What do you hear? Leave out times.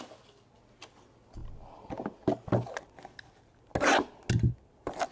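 Hands handling a shrink-wrapped cardboard trading card box: a few light knocks.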